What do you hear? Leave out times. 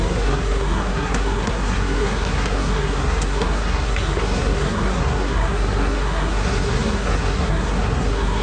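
A boat's engine running steadily at constant speed, a loud, even drone with a steady hum and no change in pitch.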